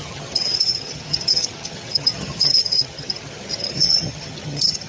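Small fishing-rod bite bells (klinting) on the rod tip tinkling in short, high jingles several times as they are clipped on and handled.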